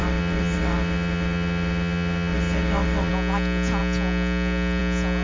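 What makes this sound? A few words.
mains hum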